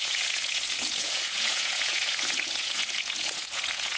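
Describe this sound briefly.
Mustard seeds crackling sparsely in hot oil in a clay pot.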